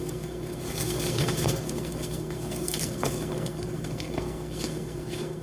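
Sliced onion pieces dropped by hand onto fish in a metal wok, making faint, scattered light ticks and patters at irregular moments, over a faint steady hum.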